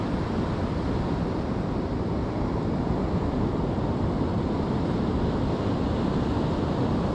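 Steady, even rushing of ocean surf washing on the shore.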